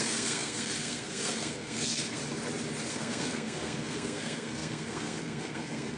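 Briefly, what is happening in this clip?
Black shower cap being handled, with its fabric rustling and the strap's buttons clicking as it is tightened and pulled on, over a steady hum.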